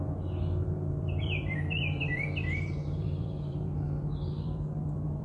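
Wild songbirds chirping: a quick run of short, falling chirps about two seconds in, with scattered single calls around it, over a steady low hum.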